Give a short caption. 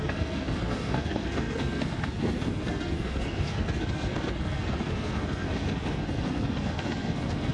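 Freight cars of a passing freight train rolling by: a steady rumble and clatter of steel wheels on the rails, unchanging throughout.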